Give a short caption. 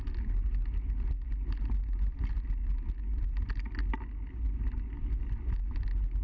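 Mountain bike ridden fast down a dirt singletrack, heard from a handlebar-mounted camera: a loud, steady low rumble of tyres on the trail and wind on the microphone, with occasional sharp clicks and rattles over bumps.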